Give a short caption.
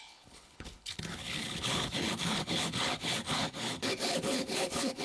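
Hand saw cutting through round wooden poles with steady back-and-forth strokes.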